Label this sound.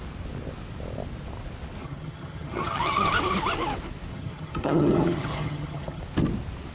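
fishing reel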